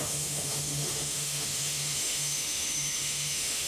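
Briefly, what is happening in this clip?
Loaded iron-ore gondola wagons rolling past on steel rails: a steady rumble and hiss of wheels on track.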